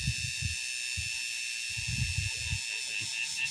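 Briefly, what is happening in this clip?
Insects calling in a steady, high-pitched drone, cicada-like, with a thin steadier tone beneath it. A few soft low rumbles come and go under the drone.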